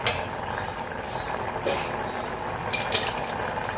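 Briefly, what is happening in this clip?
A steel ladle stirring a watery dal-and-sponge-gourd curry in an open pressure cooker, knocking against the pot a few times, over the steady bubbling hiss of the simmering curry.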